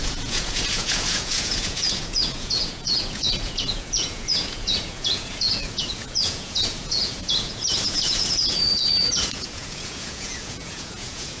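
A small songbird singing: a run of short, high, falling notes about three a second, ending around nine seconds in with a quick trill and a held whistle. Scattered soft clicks sound in the first two seconds.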